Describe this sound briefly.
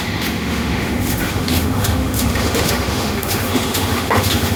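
Close-up chewing and mouth sounds of a person eating rice and fish curry by hand, with scattered soft clicks, lip smacks and fingers working rice on a metal plate, over a steady low hum.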